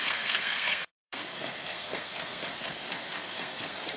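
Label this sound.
steam engine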